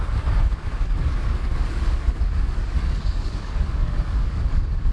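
Wind buffeting the camera's microphone: a loud, uneven low rumble with a hiss over it.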